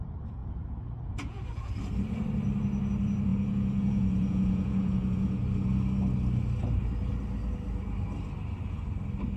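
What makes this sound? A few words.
pickup engine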